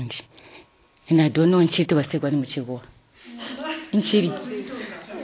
….you are joining us during a workshop for audio documentation with the women of Zubo Trust in a round hut-shaped conference room at Tusimpe… quite at the beginning we explored the power of detailed description; how can we take our listeners with us to a place they might not know… here Lucia Munenge, Zubo’s community-based facilitator for Sikalenge gives it a try in her first recording...